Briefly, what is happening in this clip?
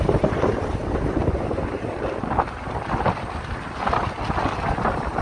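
Wind buffeting the microphone of a phone filmed from a moving motorcycle, an irregular gusting rush with a low rumble underneath.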